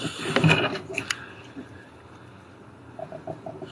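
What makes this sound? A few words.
breathing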